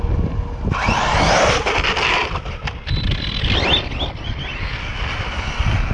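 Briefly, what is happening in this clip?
Electric RC monster trucks driving on asphalt: motors whining and tyres scrubbing over a steady low wind rumble on the microphone.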